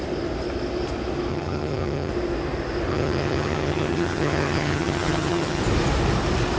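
Boeing 787-9 jet engines running at the runway threshold: a steady rumble with a faint whine, growing gradually louder as thrust builds for the takeoff roll.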